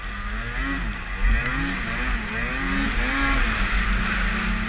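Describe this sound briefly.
Arctic Cat M8000 snowmobile's two-stroke twin engine revving up and down as the sled is ridden through deep powder.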